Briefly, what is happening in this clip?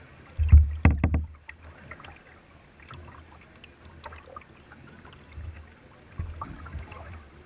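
A plastic kayak being paddled on a river: water splashing and lapping against the hull.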